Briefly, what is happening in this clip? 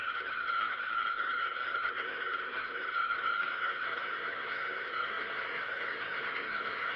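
Motorcycle engine running at a steady cruising speed, a continuous drone with a strong high tone over it.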